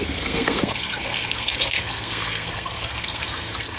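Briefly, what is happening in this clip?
Shallow woodland stream trickling over rocks.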